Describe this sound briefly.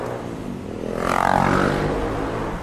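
A car driving on the road.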